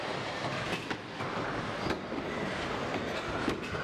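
Stunt scooter wheels rolling over a skatepark ramp, a steady rumble broken by a few sharp clacks of the scooter hitting the surface.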